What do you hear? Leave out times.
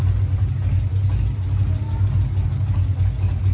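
Fiat Uno 1.6R's four-cylinder engine, fitted with FuelTech FT300 injection and a Bravo 288 camshaft, running steadily while its ignition timing is set with a timing light.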